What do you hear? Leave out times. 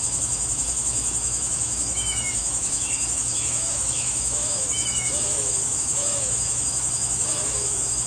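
Insects droning steadily at a high pitch, with scattered short chirps and a low steady hum underneath.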